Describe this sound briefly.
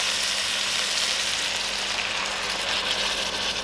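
Vegetable stew cooking hot in a stainless pan on the hob, giving a loud, steady sizzling hiss, with a faint steady low hum underneath.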